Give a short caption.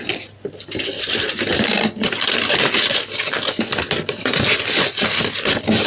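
Paper envelope rustling and crinkling close to the microphone, with many small clicks and knocks of handling, starting abruptly.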